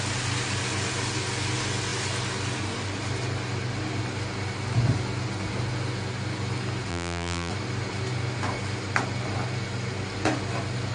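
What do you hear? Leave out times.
Steady electrical hum of a portable induction cooktop running under a pan of simmering chicken gravy.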